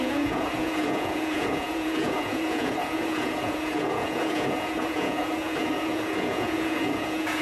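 Electric hand mixer running steadily, its beaters whipping a chilled cream mixture in a plastic bowl until it thickens.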